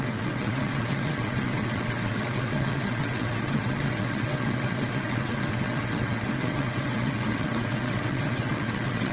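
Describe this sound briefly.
Steady mechanical hum of a Polaroid Polarvision player's motor running as it plays a silent film cassette: a low, even drone with a faint thin whine above it.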